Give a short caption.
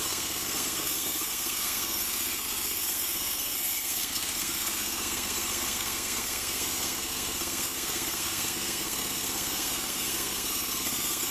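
Sawmill band saw and its power unit running steadily, a continuous machine drone.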